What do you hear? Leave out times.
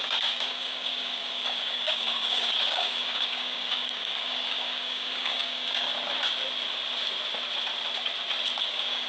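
Mini excavator running with a steady high whine and hum, with scattered metallic clanks and knocks.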